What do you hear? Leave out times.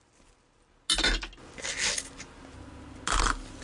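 A string of sharp clicks and knocks as hard parts are handled and set down.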